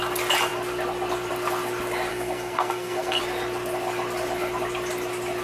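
Thick, wet relish being ladled from an enamelled pot through a plastic canning funnel into glass jars: soft wet plops and drips, with two sharp clinks, about half a second in and about two and a half seconds in. A steady hum runs underneath.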